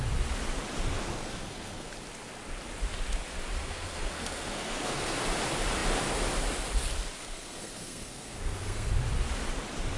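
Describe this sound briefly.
Ocean waves surging and breaking, the sound swelling and falling back in slow repeated surges.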